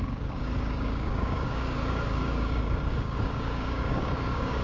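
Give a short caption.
Suzuki motorcycle engine pulling hard under load up a steep, rough hill road.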